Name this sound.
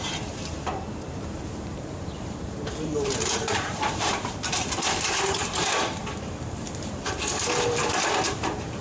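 ladder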